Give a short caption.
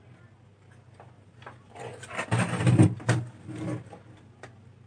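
A CRT television's circuit board being handled and turned over on a workbench: a single light click.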